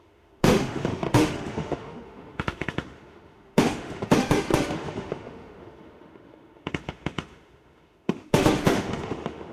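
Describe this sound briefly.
A 308-shot firework cake firing.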